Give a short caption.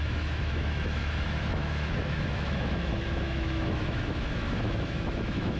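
1967 Evinrude Fastwin 18 hp two-cylinder two-stroke outboard running steadily under way at speed, with wind noise on the microphone.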